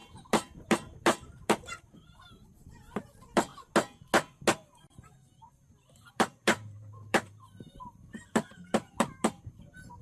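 Large knife chopping through grilled chicken and bone onto a plastic cutting board, sharp chops about two or three half a second in short runs with brief pauses between.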